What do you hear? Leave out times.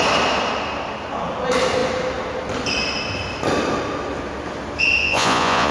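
Badminton rally.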